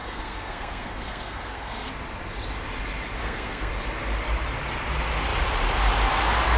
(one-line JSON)
{"title": "dawn window, Karl Liebknecht Straße, Berlin, Germany - sunrise at 04:54", "date": "2013-05-27 04:53:00", "description": "sunrise sonicscape from open window at second floor ... for all the morning angels around at the time\nstudy of reversing time through space on the occasion of repeatable events of the alexanderplatz ambiance", "latitude": "52.52", "longitude": "13.41", "altitude": "47", "timezone": "Europe/Berlin"}